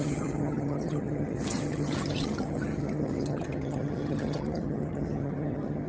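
Hands splashing lightly in shallow water as a small fish is let go at the water's edge: a few soft splashes and trickles over a steady low rush.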